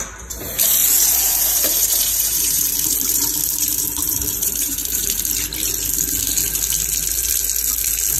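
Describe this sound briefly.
A few short knocks.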